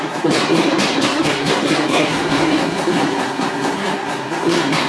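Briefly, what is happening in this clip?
Svoboda 15 tractor's single-cylinder engine running just after being started by hand on its flywheel, firing in a steady, rapid knocking beat that swells and eases slightly from time to time.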